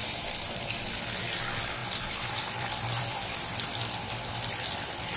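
Jalebi batter spirals deep-frying in hot oil in a pan: a steady, quiet crackling sizzle of bubbling oil.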